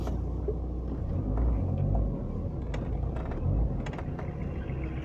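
Steady low rumble of a vehicle travelling on a dirt road, swelling louder twice, with a few scattered knocks and rattles.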